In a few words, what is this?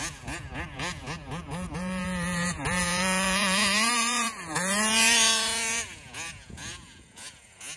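RC car engine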